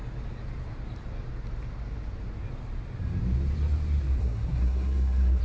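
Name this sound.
traffic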